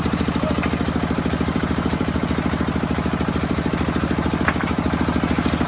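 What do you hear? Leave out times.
Engine-driven homemade circular sawmill running steadily while teak is fed through the blade.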